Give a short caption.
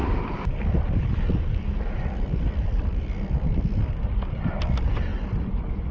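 Wind buffeting a ride-along camera's microphone as a mountain bike moves along a trail, a heavy low rumble with a few sharp knocks from the bike over rough ground.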